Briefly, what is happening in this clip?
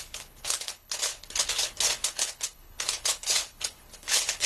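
Fast, dense clicking and clacking of a 3x3 speedcube's layers being turned, in rapid runs broken by short pauses.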